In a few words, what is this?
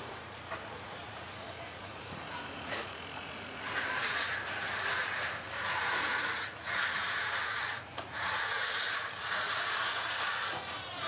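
scraping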